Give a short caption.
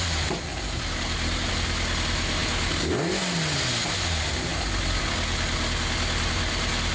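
Kawasaki Zephyr 1100's air-cooled inline-four, fitted with a Wyvern titanium exhaust, idling steadily.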